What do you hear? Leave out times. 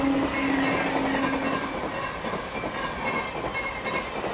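An express train approaches with a building rumble.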